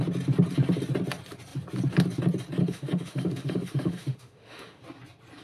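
Wooden spatula stirring a liquid soap mixture in a plastic tub, rubbing and swishing in quick repeated strokes against the tub. The stirring eases off about three and a half seconds in.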